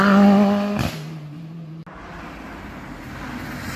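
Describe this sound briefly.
Rally car engines under hard acceleration on a tarmac stage, in three separate passes cut together. In each pass the engine note builds as the car approaches, climbing with the revs and stepping down at each upshift. Each pass ends with an abrupt cut to the next.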